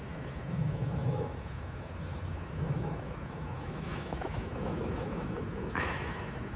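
A steady, high-pitched chorus of insects, one unbroken shrill tone, with a couple of faint knocks, one about four seconds in and one near the end.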